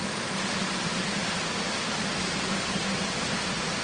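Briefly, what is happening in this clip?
Steady, even rushing noise of water, without a break or change.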